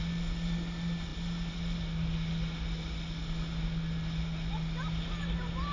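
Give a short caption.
Jet ski engine running at a steady cruising speed.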